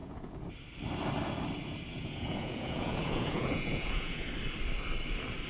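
Oxy-fuel torch flame hissing steadily, louder from about a second in as the flame is brought down onto the grille slat to heat the stretched steel red hot for shrinking.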